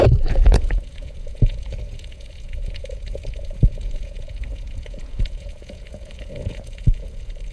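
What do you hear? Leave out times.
Underwater sound of a diver swimming.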